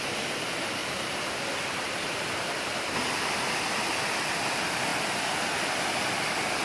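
Steady rushing of a small rainforest stream cascading over rocks, a little louder from about three seconds in.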